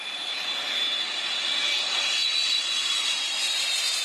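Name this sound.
jet airliner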